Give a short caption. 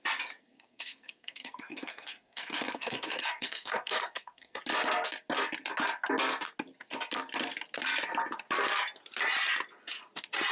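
Popcorn kernels popping in hot oil on a Blackstone flat-top griddle under its metal cover: sharp, irregular pops.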